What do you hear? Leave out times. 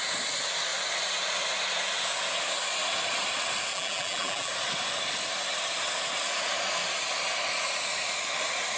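Large tractor pulling a row-crop seed planter across a field: a steady, unchanging whooshing hiss of engine and machinery noise.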